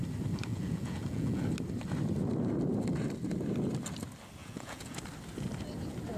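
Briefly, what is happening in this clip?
A horse galloping on turf.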